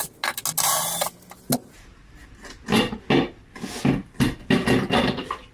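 Painted metal air filter housing lid being handled and lifted off a carburettor by gloved hands: a string of short knocks, scrapes and light rattles.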